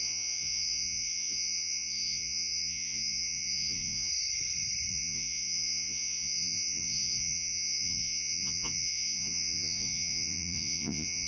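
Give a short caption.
Steady night chorus of insects, several kinds singing at once at different high pitches with a faint pulsing rhythm.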